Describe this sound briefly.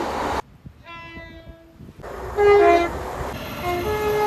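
A rapid run of British passenger train horns, one after another with abrupt cuts: mostly two-note blasts that step between a high and a low note, some short single toots, with the noise of passing trains between them.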